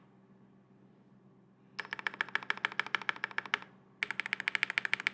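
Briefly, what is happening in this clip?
Fast typing on a Zoom65 EE V2 mechanical keyboard with factory-lubed Rama Duck switches, a carbon-fibre plate, full foam and Domikey WoB keycaps: a dense, steady run of key clicks.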